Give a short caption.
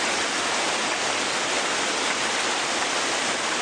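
Fast floodwater torrent rushing, a steady, unbroken noise of flowing water.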